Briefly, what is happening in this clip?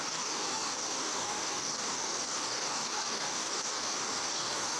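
A steady, unchanging outdoor hiss at a constant level, with no distinct events.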